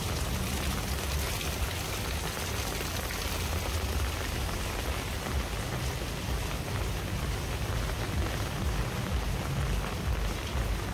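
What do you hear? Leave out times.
Steady rain falling and splashing on hard surfaces, a dense, even hiss, with a low, uneven rumble underneath.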